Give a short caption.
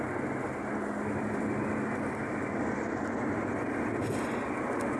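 Steady road and engine noise of a moving car heard from inside the cabin.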